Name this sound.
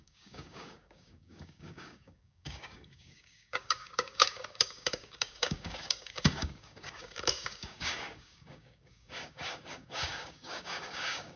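plastic toy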